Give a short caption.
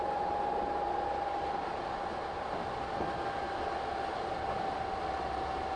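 Diesel train running along the track at speed.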